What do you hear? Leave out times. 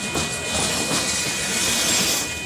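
Covered hopper cars of a Union Pacific grain train rolling past, steel wheels clacking and rumbling over the rails.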